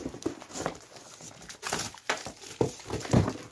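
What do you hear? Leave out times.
Packing tape being ripped and peeled off a cardboard shipping box, with the cardboard rustling and crinkling in repeated short rips.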